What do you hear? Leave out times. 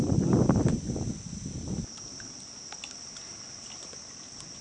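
Crickets chirring steadily in a constant high-pitched drone.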